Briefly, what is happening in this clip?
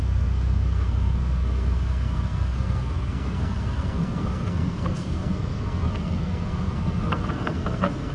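City street ambience: a steady low rumble of road traffic, with a few faint clicks scattered through it.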